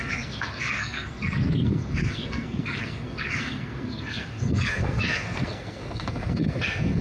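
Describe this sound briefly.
Many birds calling and singing.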